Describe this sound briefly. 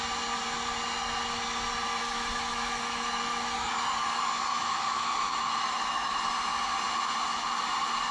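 Electric heat gun blowing steadily, with a motor hum, as it shrinks heat-shrink tubing over wiring connections.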